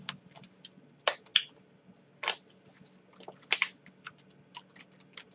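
Typing on a computer keyboard: irregular keystroke clicks, a few of them louder than the rest.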